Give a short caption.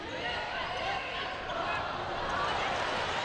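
A short burst of crowd noise cut off abruptly.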